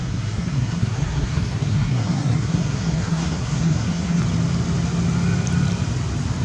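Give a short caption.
A steady low rumble.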